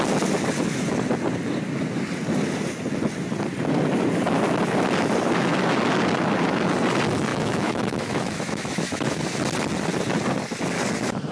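Strong, gusting wind buffeting the microphone over the wash of choppy, whitecapped waves on a lake. The high hiss drops away abruptly near the end.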